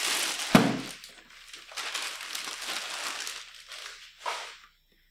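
Thin plastic bag crinkling and rustling as it is worked off a folded plastic baby scale, with one sharp knock about half a second in.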